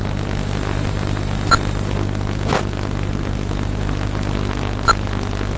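Steady electrical hum and hiss of the FPV video link's audio channel, broken by four short sharp clicks, the loudest about two and a half seconds in.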